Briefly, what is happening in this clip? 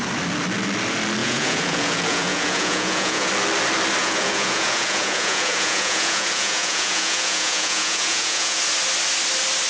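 Unlimited-class pulling tractor's several supercharged engines at full throttle, dragging the weight-transfer sled.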